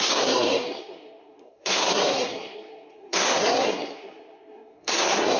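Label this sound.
gunshot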